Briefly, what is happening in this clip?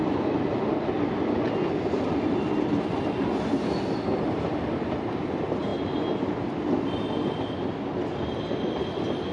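A WAP-7 electric locomotive and its passenger coaches rolling past, with the rumble and clatter of wheels on the rails.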